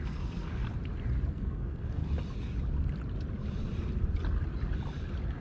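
Wind rumbling on the microphone over the wash of calm sea water, with a few faint ticks.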